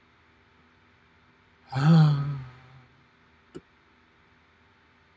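A man's voiced, exasperated sigh about one and a half seconds in, lasting about a second and falling slightly in pitch, as a web page fails to load. A single sharp click follows about two seconds later.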